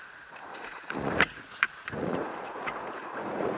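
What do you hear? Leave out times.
Wind buffeting a helmet-mounted camera's microphone and edges scraping across packed snow during a downhill run. The noise swells and fades with the turns.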